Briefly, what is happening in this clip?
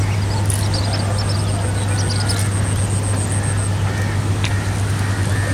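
Countryside ambience of birds calling.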